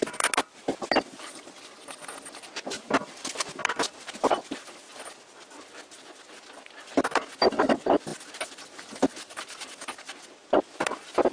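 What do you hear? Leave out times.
Irregular metallic clicks, taps and knocks as an old metal lathe's spindle, cone pulley and front collar are handled and worked on by hand during headstock disassembly.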